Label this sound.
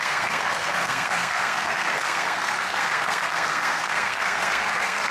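applause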